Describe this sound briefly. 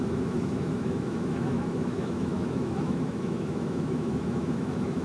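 Boeing 737 jet engines at low taxi power, heard inside the passenger cabin as a loud, steady, low hum that holds level throughout.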